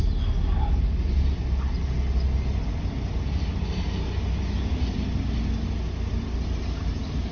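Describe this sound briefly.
Steady low rumble of a car's engine and road noise heard from inside the cabin while driving slowly.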